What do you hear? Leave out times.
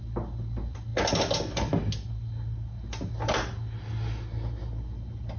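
Hand tool working a bolt on a metal L bracket: a string of irregular clicks and knocks.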